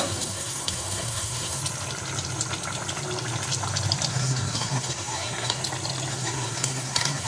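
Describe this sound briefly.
Fish curry simmering in a steel pan, the gravy bubbling and popping with many small ticks over a steady low hiss and hum.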